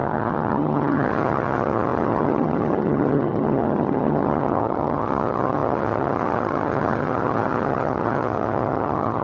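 Wind rushing over the camera microphone of a paraglider in flight: a steady, unpitched rush of noise that drops away sharply near the end.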